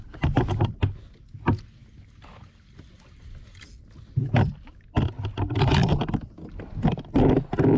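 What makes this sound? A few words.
fishing reel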